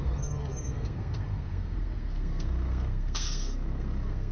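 Semi-truck diesel engine coming down from its raised idle of about 1,400–1,500 RPM about half a second in, the pitch dropping as the walking-floor trailer's unloading is finished. About three seconds in, a short sharp hiss of air from the air brakes.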